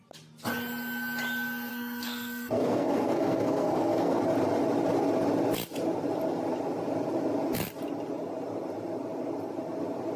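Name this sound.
machine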